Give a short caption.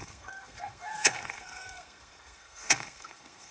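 Sheaves of cut rice slapped down onto the wooden slatted rack of a threshing tub to beat the grain off the stalks.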